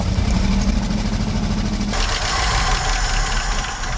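1971 Ford F600 truck engine running on its own just after starting, its pitch dropping about two seconds in, with a light tapping from the valve train ("a little tappy").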